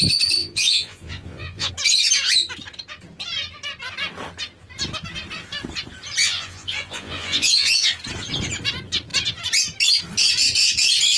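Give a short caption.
Zebra finches bathing in a shallow water dish: bursts of wing flapping and splashing, several times over, with short chirping calls and small clicks in between.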